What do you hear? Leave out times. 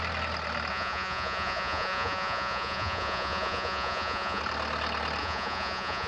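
1974 Case 580B Construction King's four-cylinder diesel engine running steadily.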